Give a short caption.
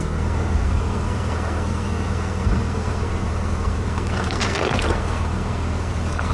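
Ford Ranger Raptor pickup crawling slowly down a rocky dirt trail, its engine running steadily. Scattered sharp cracks and knocks come from rocks under the tyres, two of them loud.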